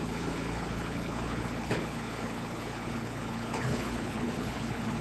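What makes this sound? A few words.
snowblower engine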